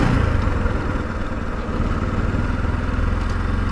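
Motorcycle engine running at low revs as the bike rolls slowly along, the throttle eased off a moment in.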